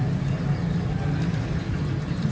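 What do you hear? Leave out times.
Marinated chicken pieces being pushed onto a thin metal skewer by hand, with a few faint soft clicks of the skewer against the meat and the steel bowl, over a steady low background hum.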